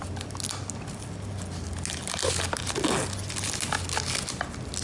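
Clear plastic wrapping being torn and peeled off a small metal tarot tin and crumpled in the hands: scattered crinkles and crackles, busiest from about two seconds in.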